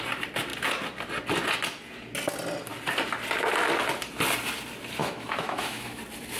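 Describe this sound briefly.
Plastic mailer package and the plastic bag inside it crinkling and rustling as they are cut open and handled.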